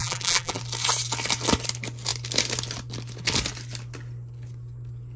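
Foil Panini Select football card pack being torn open and crinkled in the hands, crackling for about four seconds before it stops. After that, the pulled cards are handled quietly with a few faint ticks.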